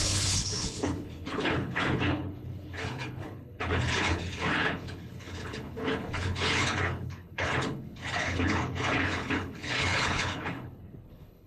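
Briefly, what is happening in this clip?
Repeated rough rubbing and scraping of metal over a steady low hum.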